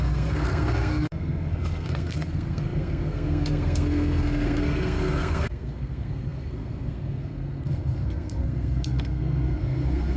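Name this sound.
snack wrapper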